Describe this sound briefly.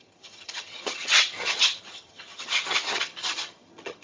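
Pneumatic drill driving screws through sheet metal to hold a new quarter panel in place, run in a series of short bursts with pauses between.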